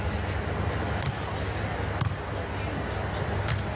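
Three sharp smacks of hands striking a beach volleyball in a rally, about a second apart, the last one near the end, over a steady low background noise.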